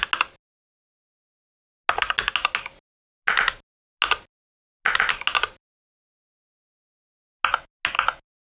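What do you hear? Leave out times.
Mechanical keyboard being typed on in short bursts of key clicks, with dead silence between the bursts.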